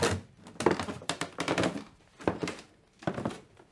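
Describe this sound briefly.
Footsteps of someone in slippers walking on stairs: soft footfalls one after another in a steady rhythm, in a small room.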